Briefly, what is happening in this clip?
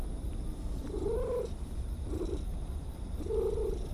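Stray cat purring while it meows.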